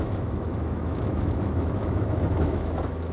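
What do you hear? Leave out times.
Vehicle engine running with steady road and tyre noise while climbing a mountain road; the engine hum drops away and comes back a few times.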